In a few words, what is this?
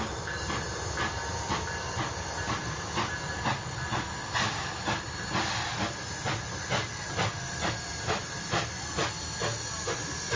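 steam locomotive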